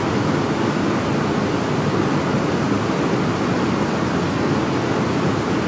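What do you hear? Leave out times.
Fast-flowing mountain river rushing steadily over rocks: a dense, unbroken roar of water with no let-up.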